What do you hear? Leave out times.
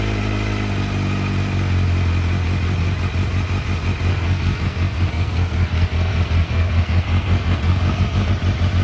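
2023 Kawasaki Z900 SE's inline-four engine idling through a midlink pipe and the stock muffler, its catalyst 'bread box' removed.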